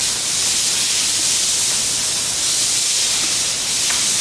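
Steady, even hiss of background noise, with at most a faint click near the end.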